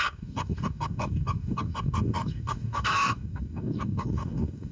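Farmyard fowl calling: a quick run of short clucks, about four or five a second, with two louder drawn-out calls, one at the start and one about three seconds in. A low rumble runs underneath and grows louder near the end after the calls stop.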